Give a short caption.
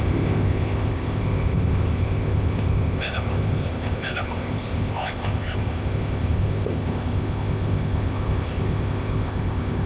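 Steady flight-deck noise of an ATR 72-600 turboprop airliner on final approach: the twin turboprop engines and propellers running as a loud low rumble with several steady whining tones above it.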